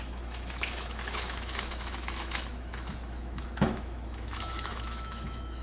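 Wrapping paper crinkling and rustling in irregular bursts as it is folded around a cat, with one louder thump about three and a half seconds in.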